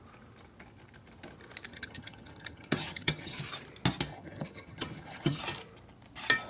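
A utensil stirring thick, hot chow mein sauce in a stainless steel saucepan: scattered clinks and scrapes against the pot, starting after a quiet second or so and heaviest in the middle, then a hissing sizzle with a few metallic clinks near the end.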